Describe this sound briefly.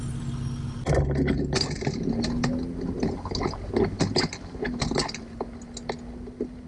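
A vehicle's engine running at low speed with a steady hum.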